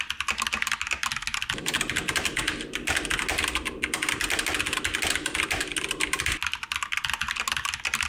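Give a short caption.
Typing on a hot-swap Keychron K4 V2 mechanical keyboard built with Glorious Panda tactile switches lubed with Tribosys 3203, foam inside the case and PBT keycaps.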